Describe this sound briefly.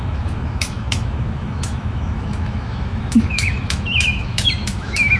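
Crow cawing in the distance.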